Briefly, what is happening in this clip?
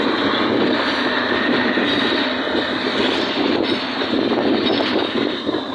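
Passenger express train pulling away behind a GEU-40 diesel-electric locomotive, its coaches rolling past close by with wheels rattling and knocking over the rail joints.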